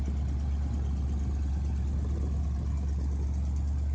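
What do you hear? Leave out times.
1929 Ford Roadster hot rod's 4.2-litre V8 idling with a steady low rumble.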